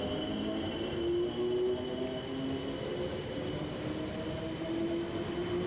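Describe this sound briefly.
Electric multiple-unit trains on curved track: a steady high wheel squeal.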